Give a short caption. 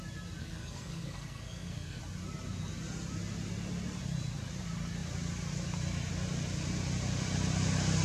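A motor vehicle passing by.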